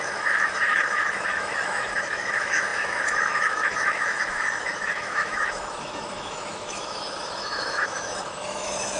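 Electric heat gun running steadily, blowing hot air onto the end of an oak barrel. The blowing eases a little about halfway through.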